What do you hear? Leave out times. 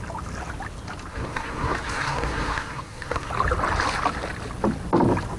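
Steady wind and water noise around a small fishing boat.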